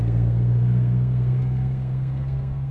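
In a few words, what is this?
vehicle engine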